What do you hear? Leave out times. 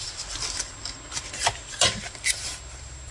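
Handling sounds from a plastic paper trimmer and cut paper on a cutting mat: scattered clicks and paper rustles.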